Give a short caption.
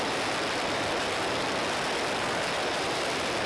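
Steady wind rush and road noise on a camera mounted on a Suzuki SV650 motorcycle cruising at highway speed, with the engine faint beneath it.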